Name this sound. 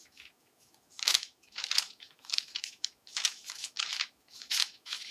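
baking paper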